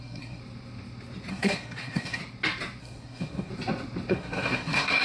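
Kitchen cabinet being opened and closed and dishes clattering as a plate is taken out: a few separate sharp knocks, the loudest a little under one and a half seconds in, then a quick run of clinks near the end.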